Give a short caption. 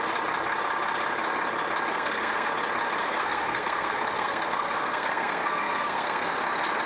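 Mack Trident 535 tip truck's diesel engine running as the truck manoeuvres.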